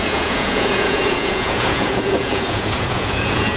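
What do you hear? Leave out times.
Double-stack container well cars of a freight train rolling past: a steady rumble and clatter of steel wheels on rail, with faint wheel squeals coming and going.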